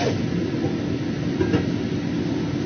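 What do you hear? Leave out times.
Steady low rumble of a stove and its overhead hood while food is stir-fried in a pan, with a few sharp clinks of a cooking utensil against the pan.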